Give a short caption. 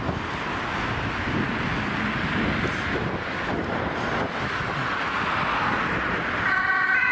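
Road traffic.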